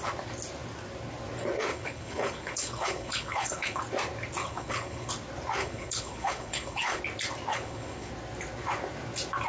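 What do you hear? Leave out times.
Cherry tomatoes being chewed close to the microphone.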